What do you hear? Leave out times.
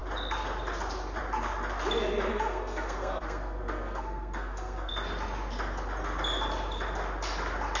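Table tennis rally.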